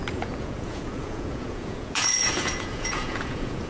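A disc golf putt striking the metal chains of the basket about two seconds in: a sudden jangle of chains with ringing tones that fade over about a second, the sound of a putt caught for a birdie. A few faint clicks come before it.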